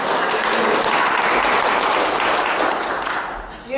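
A congregation applauding, a thick patter of many hands clapping that dies away near the end.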